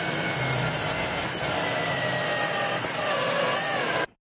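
Power drill boring a pocket hole into wood with a stepped bit through a Kreg pocket-hole jig, running steadily at full speed with a faint whine, then stopping suddenly near the end.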